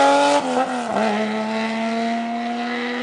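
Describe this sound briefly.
Historic rally cars driven flat out on a closed road stage, one after another. Each engine revs hard, climbing in pitch through each gear and dropping back at every upshift.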